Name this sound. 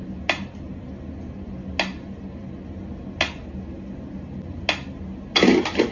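metronome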